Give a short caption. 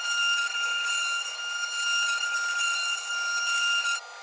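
Desktop CNC router's brushed DC spindle motor whining steadily while its bit cuts into a wooden coaster, the level wavering with the cut.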